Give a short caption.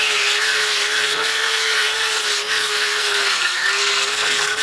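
Hyper Tough angle grinder with a 36-grit flat sanding disc on a backing pad, running steadily while it sands bark off a bone-dry arbutus stick: a motor whine over a scratchy grinding noise. The whine dips in pitch when the disc is pressed into the wood and rises again when it eases off.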